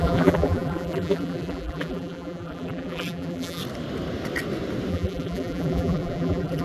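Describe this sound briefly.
Wind buffeting the microphone over the steady rumble of breaking surf, with scattered sharp clicks and rattles from a clear plastic tackle box and its small compartments being handled.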